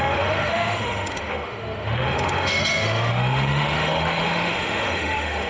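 Kubota M9540 tractor's diesel engine running as the tractor is driven on a test of its freshly bled brakes. The engine note rises as it accelerates about one and a half seconds in, then levels off.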